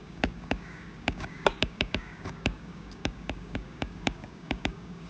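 Stylus tapping and ticking on a tablet screen during handwriting: faint, irregular sharp clicks, about three or four a second.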